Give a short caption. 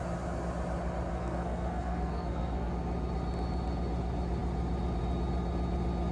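NJ Transit Alstom PL42AC diesel-electric locomotive, with its EMD 710 prime mover, running steadily while standing still.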